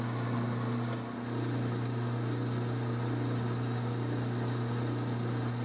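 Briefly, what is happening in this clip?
12-inch Atlas metal lathe running steadily with a constant hum, its spindle turning a short steel set screw in a collet while it is faced down to length.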